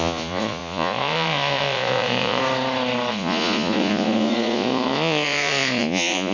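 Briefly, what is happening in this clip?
Rally cars' engines revving hard on a gravel stage, the pitch climbing and dropping again several times with the gear changes and lifts, with a hiss of loose gravel under the tyres.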